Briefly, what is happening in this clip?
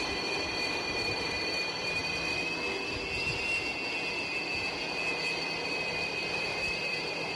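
Su-33 fighter's twin AL-31F turbofan engines running.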